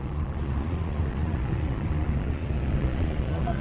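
Steady roadside traffic noise: a low rumble of passing cars on a busy road, with no distinct events.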